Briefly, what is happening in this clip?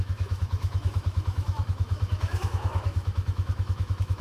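Motorcycle engine idling with a rapid, even low throb.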